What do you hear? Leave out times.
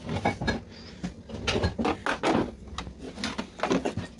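Scattered clicks, knocks and light rattles of hard plastic and metal as a fridge compressor's plug-on starter relay is pulled off its terminal pins and handled.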